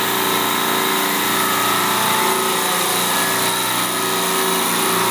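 Copeland Discus semi-hermetic reciprocating refrigeration compressors running steadily: an even mechanical hum with several steady tones over a hiss.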